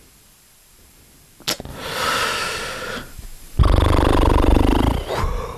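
A person's voice making non-word sounds: a faint breathy exhale, then a long, low, creaky groan while puzzling over a guessing-game clue. A single sharp click comes before them, a little under two seconds in.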